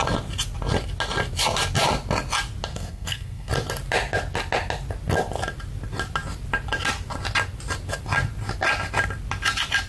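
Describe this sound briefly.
Pressed powder eyeshadow being scraped and crumbled out of the pans of a plastic palette with a small spatula: dry scratching strokes coming in short, irregular bursts, with sharp little clicks among them.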